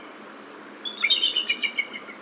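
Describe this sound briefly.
Bald eagle calling.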